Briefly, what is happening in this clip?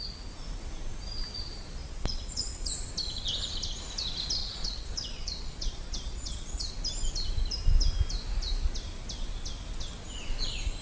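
Several small songbirds singing.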